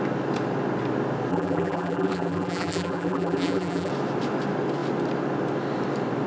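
Small clicks and ticks of a thin flathead screwdriver prying at the snap-on plastic cover pieces of a MakerBot Smart Extruder, with one sharp click about two and a half seconds in as a clip pops loose. A steady background hiss sits under it.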